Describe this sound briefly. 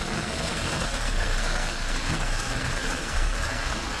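OO gauge model train running steadily along the track: the small electric motors and wheels of a Bachmann Windhoff MPV with two powered units.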